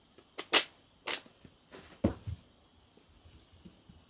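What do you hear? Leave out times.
A cat leaping down and scrambling about.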